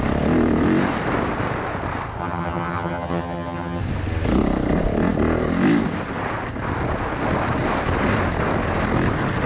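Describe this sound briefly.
Dirt bike engine running under way on a woodland trail.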